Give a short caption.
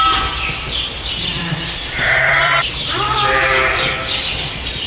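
Sheep bleating repeatedly in the barn, heard through an open doorway.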